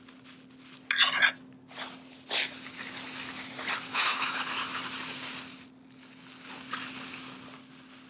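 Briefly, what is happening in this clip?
Plastic grocery bags being crumpled into balls and stuffed into a fuzzy sock.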